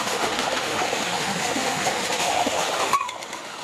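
Water gushing steadily from a large pipe outlet into a concrete tank. About three seconds in the sound drops away abruptly for most of a second, then returns.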